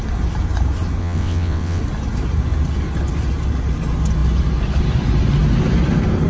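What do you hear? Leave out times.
A dog licking and chewing watermelon flesh from a half melon: wet slurping and lapping.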